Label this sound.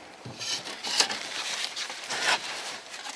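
handling noise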